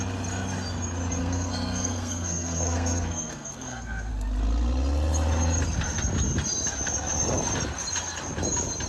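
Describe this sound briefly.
Caterpillar D6R XL bulldozer's diesel engine running steadily under load, with its steel tracks squealing in bursts.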